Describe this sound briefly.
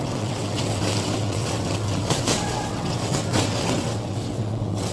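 Fresh mint stems and leaves rustling and crackling as they are pulled apart and sorted by hand.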